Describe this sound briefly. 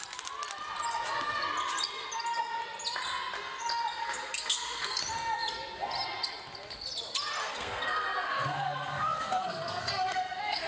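A basketball being dribbled and bouncing on a wooden court during play, with players and spectators calling out, all echoing in a large sports hall.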